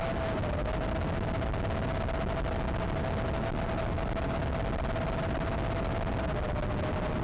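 Loud, steady hiss of analog FPV receiver static, cut off sharply above the mid-highs, with a steady whine that dips slightly in pitch about half a second in and again near the end.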